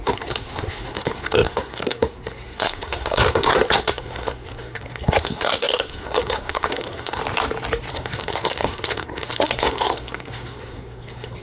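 Duct tape and plastic being handled, with crinkling, crackling and ripping in irregular bursts that thin out near the end.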